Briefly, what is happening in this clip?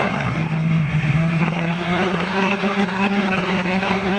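Quadcopter drone's electric motors and propellers whining steadily in flight, heard up close.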